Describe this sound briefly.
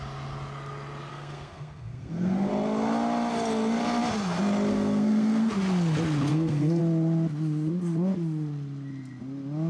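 Rally cars passing one after another on a gravel stage, their engines revving hard, rising and falling in pitch through gear changes and lifts. The sound drops away briefly between cars.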